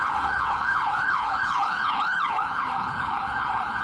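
Loud emergency-vehicle siren sounding in a fast yelp: rapid rising-and-falling pitch sweeps, repeating without a break.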